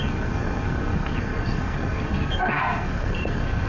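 A man's short strained grunt, falling in pitch, about two and a half seconds in, from the effort of hoisting a heavy catfish in a landing net on a hand scale. Faint bird chirps come and go over a steady outdoor background.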